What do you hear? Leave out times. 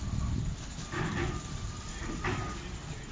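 Steady low rumble of coach diesel engines in a covered bus station.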